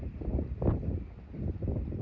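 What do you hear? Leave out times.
A boat's engine hums steadily and low while the boat moves over the water.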